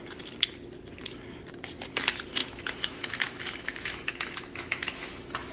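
Small steel nuts and washers clicking and clinking together as they are handled and picked out of a hardware packet: an irregular run of light ticks, thickest in the middle.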